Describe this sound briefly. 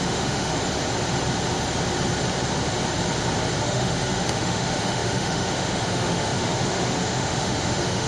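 Cabin noise inside a Gillig BRT hybrid-electric transit bus under way: steady drivetrain and road noise. It grows louder past the midpoint as the bus picks up speed, with a faint whine rising in pitch.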